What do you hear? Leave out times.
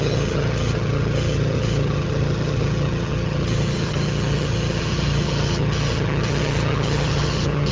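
Gravity-feed air spray gun hissing as it sprays paint, over the steady drone of a motor running.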